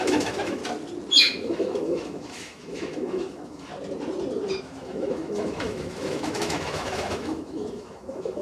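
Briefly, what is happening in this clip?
Several homing pigeons cooing in their loft, a continuous overlapping low warble, with short rustles now and then.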